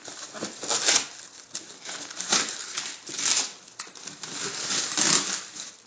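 Cardboard box and its packing being handled and pulled open by hand: irregular crinkling, rustling and scraping.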